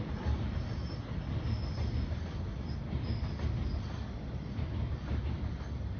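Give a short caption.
Long container freight train rolling past over a steel truss railway bridge.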